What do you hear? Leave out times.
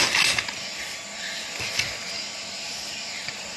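Plastic clicks and knocks from handling a knapsack sprayer's hose fitting and plastic spray handle.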